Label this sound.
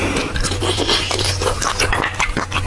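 eating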